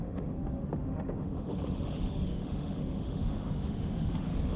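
Wind buffeting the microphone, a steady low rumble with no break.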